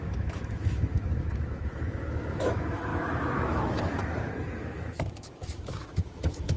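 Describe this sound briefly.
Road traffic passing close by, a low vehicle rumble that swells and fades a few times, mixed with frequent clinks and clatter of bowls and utensils.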